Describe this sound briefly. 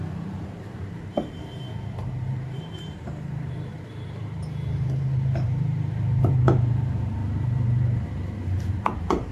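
Heavy butcher's cleaver chopping mutton into keema on a wooden log chopping block.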